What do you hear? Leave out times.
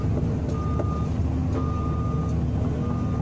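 JCB JS205 excavator's diesel engine running steadily at low throttle, heard from inside the cab, during its first run after being sunk in peat.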